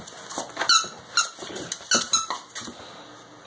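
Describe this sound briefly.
Squeaky plush dog toy squeaked over and over as a puppy bites and tugs at it.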